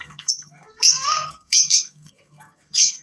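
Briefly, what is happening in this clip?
A small flock of Java sparrows chirping.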